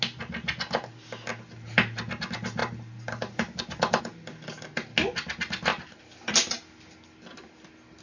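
Precision screwdriver working tiny screws out of a smartphone's internal housing: a dense run of small clicks and scratches of the bit on the screw heads and frame, thinning out about six and a half seconds in. A faint steady low hum sits underneath.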